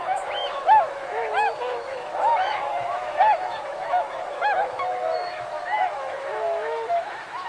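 A flock of waterbirds calling over one another: many short calls that rise and fall in pitch, several a second, overlapping without a break.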